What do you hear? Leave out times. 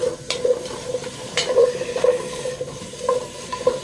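Beef brisket stir-frying in sesame oil with chili in a pot, sizzling, while a utensil stirs and scrapes it with irregular taps and knocks against the pot. A steady hum runs underneath.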